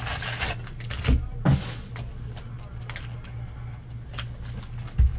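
Cardboard vending box being torn open by hand, with rustling and crinkling as it is handled, and two sharp knocks about one and one and a half seconds in.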